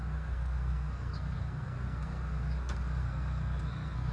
Soundscapes > Other
Generators hamming during blackout